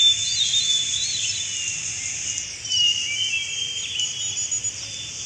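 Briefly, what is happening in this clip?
Small birds chirping and whistling in short phrases over a steady high hiss: a nature ambience of birdsong.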